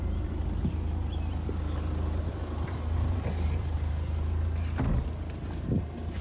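Toyota 3S-GTE turbocharged four-cylinder engine idling steadily, keeping itself running on its alternator. Two brief louder sounds come near the end.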